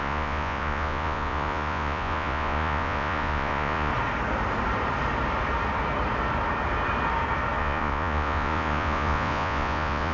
Avenue de la République, Bagnolet, France - Plan fixe